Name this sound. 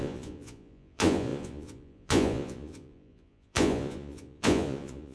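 gunshot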